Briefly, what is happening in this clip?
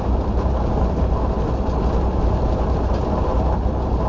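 Heavy truck's diesel engine running steadily at highway cruising speed, a constant low drone mixed with tyre and wind noise.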